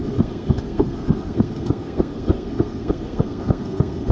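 Computer mouse scroll wheel clicking notch by notch, about three clicks a second, over a faint steady hiss.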